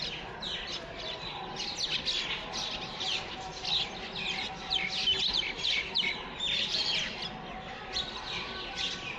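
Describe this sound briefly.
A chorus of many small birds chirping and twittering without pause, dense overlapping short high calls with a few longer, lower held notes beneath.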